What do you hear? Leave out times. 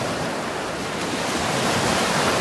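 Small Gulf of Mexico surf breaking and washing up a sandy beach.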